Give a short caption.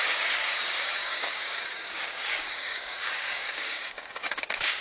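Weco Überraschungs-Vulkan, a class-2 ground fountain firework, burning.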